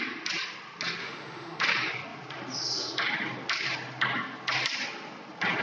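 Chalk writing on a chalkboard: a run of short taps and scratching strokes, irregularly spaced, roughly one or two a second.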